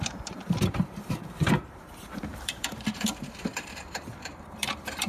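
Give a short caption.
Scattered clicks and knocks from a carbon-fibre motorcycle body panel being handled and turned over in the hands.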